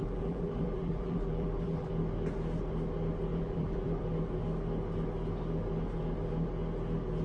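A steady mechanical hum holding a constant pitch, with a faint click or two.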